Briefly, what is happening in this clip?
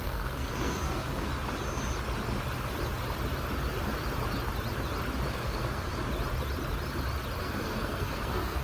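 Steady rush of river water.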